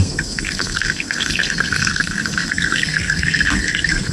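Shallow stream water trickling and dripping, with many small ticks and rustles of hands handling the bait and hook line.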